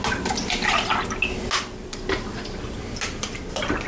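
Milk mixture poured from a plastic measuring cup into a thin plastic cup, with dripping and scattered light clicks and taps of plastic cups and the measuring cup, one sharper tap about one and a half seconds in.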